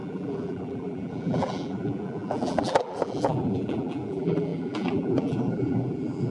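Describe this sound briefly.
Plastic air filter cover being fitted back onto a Predator 420cc generator engine.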